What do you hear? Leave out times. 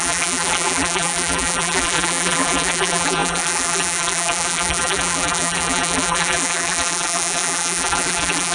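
Small waves washing onto a rocky sand beach, heard as a steady, loud rushing noise with no clear breaks.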